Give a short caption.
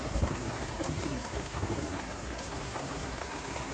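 Heavy rain shower falling steadily, drops hitting the ground and surfaces all around.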